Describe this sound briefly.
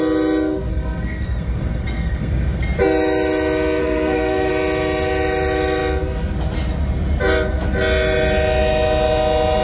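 Norfolk Southern diesel freight locomotives passing close by, engines running with a steady low rumble, while the lead unit's multi-note air horn sounds for a grade crossing.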